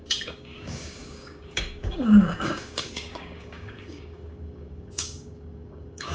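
Two men breathing and grimacing through an extremely sour candy: a few soft clicks, a short groan falling in pitch about two seconds in, and a long breathy exhale near the end.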